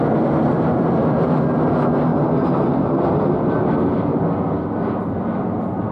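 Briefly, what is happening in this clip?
Airbus A320-214's CFM56 turbofan engines and airframe passing low overhead on approach with landing gear down.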